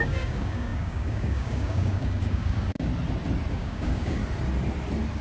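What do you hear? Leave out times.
Steady low rumble of street traffic.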